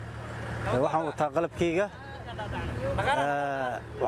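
A voice chanting a short refrain over and over, ending on a long held note near the end, over a steady low hum.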